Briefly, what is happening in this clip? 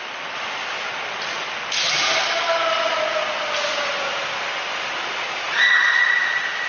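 Kendo sparring.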